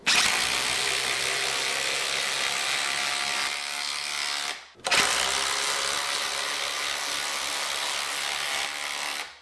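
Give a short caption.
DeWalt DCF887 brushless impact driver hammering long GRK structural screws into stacked lumber, as a loud, dense rattle.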